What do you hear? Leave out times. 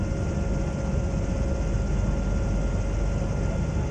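Steady drone of a Zeppelin NT airship's engines and propellers in flight, heard from inside the cabin: a deep rumble with a couple of steady humming tones above it.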